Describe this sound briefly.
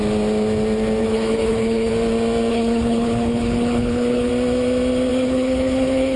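Kawasaki ZX-6R inline-four engine running under way at steady revs.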